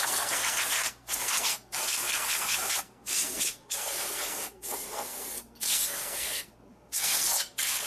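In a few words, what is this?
compressed air can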